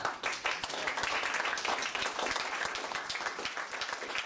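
A small audience clapping, breaking out abruptly and going on steadily.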